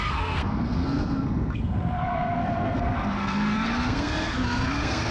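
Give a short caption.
Nissan Silvia S15 drift car sliding sideways: the engine revs up and down again and again as the throttle is worked, over the continuous skid of the rear tyres spinning in smoke.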